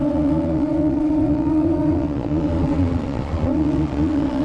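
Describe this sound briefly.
Kawasaki ZX-25R's 249 cc inline-four engine running under way.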